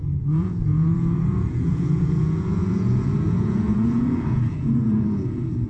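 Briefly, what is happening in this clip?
Autocross race car engines revving hard, their pitch repeatedly climbing and dropping as they accelerate and change gear, at times overlapping.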